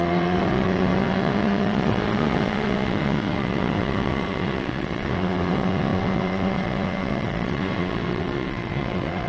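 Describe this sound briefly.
BMW S1000RR's inline-four engine pulling at cruising speed.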